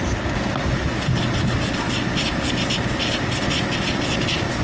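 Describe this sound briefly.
Paper tortillon (blending stump) rubbing graphite shading into a paper tile: faint, repeated soft scratching strokes, with a couple of light clicks.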